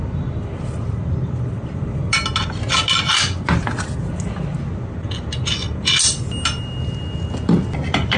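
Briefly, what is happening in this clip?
Brass fittings (blade collar and washers) clinking against the steel naginata blade and each other as they are handled and slid onto the tang: scattered light metallic clicks, one ringing briefly.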